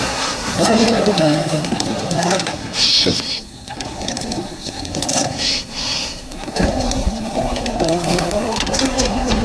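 1/10-scale RC4WD Gelande II Defender 90 crawler's electric motor and geared drivetrain whining, the pitch rising and falling with the throttle as it crawls over loose sandy dirt. The whine fades briefly about four seconds in, then picks up again.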